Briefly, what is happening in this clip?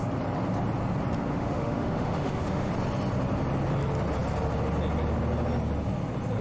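Hino Blue Ribbon KC-RU1JJCA route bus heard from inside the cabin while driving: a steady diesel engine note over road and running noise.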